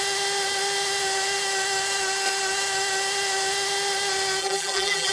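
Miniature two-stroke nitro model engine running at a steady high speed, a constant high-pitched buzz, while spinning a small fan and a DC motor used as a generator.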